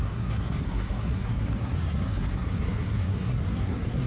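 Steady low rumble inside the cabin of an Airbus A220-300 standing on the ground before departure, with a short click near the end.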